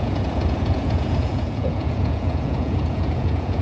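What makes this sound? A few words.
diesel locomotive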